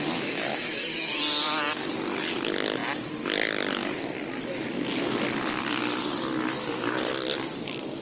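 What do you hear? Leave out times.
Several motocross bikes racing together, their engines revving up and down continuously, with many overlapping rising and falling whines.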